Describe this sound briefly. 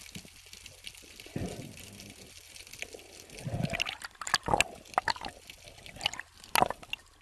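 Muffled underwater water noise picked up by a camera in a waterproof housing.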